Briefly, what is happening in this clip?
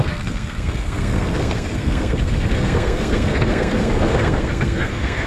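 Mountain bike rolling down a dirt trail: wind buffeting on the camera's microphone and the rumble of knobby tyres on dirt, with knocks and rattles of the bike over bumps.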